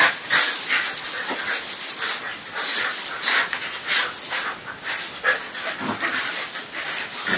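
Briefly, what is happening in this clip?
A Eurasier puppy and its mother play-fighting on a tile floor: panting with quick, irregular scuffling.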